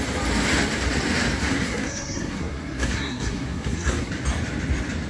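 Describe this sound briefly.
A freight train of Indian Railways BCN covered goods wagons rolls past close by. Its wheels rumble and clatter steadily over the rail joints, with short high squeals from the wheels now and then.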